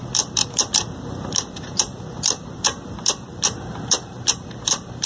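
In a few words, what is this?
selector switch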